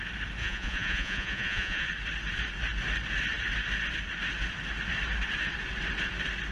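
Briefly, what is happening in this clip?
Yamaha YBR125 single-cylinder motorcycle cruising at speed, heard through a GoPro: a steady rush of wind across the camera's microphone with the engine's low running sound underneath.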